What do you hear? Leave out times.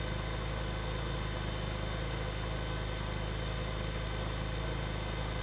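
Steady machine hum with an even hiss and several constant tones, from a tracked robotic combat vehicle standing still and powered up.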